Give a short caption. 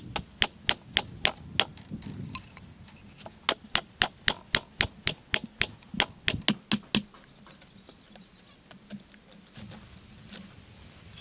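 Wooden mallet striking thin wooden stakes, driving them into the ground for a stake fence.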